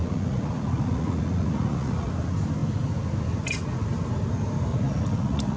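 Steady low outdoor rumble, with one brief high chirp about halfway through and three sharp clicks near the end.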